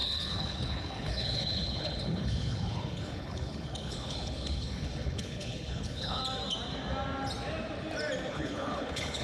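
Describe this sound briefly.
A basketball dribbling and bouncing on a hardwood gym floor, amid the echoing voices of players and spectators in a large hall. A few short, high-pitched squeaks cut through now and then.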